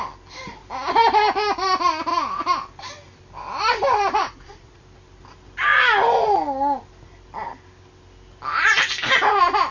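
A baby laughing in four bouts with short pauses between them, the first a quick run of rapid laughs.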